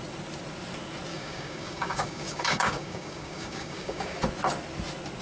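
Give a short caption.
Sharp plastic clicks and light knocks from cable connectors being handled while a floppy drive is hooked up to a computer motherboard.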